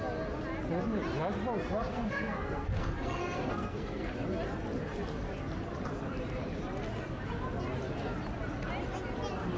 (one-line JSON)
{"title": "piazza grande, Novigrad, Croatia - evening scape", "date": "2013-07-16 21:23:00", "description": "people chatting, young blackbird, moped ...", "latitude": "45.32", "longitude": "13.56", "altitude": "7", "timezone": "Europe/Zagreb"}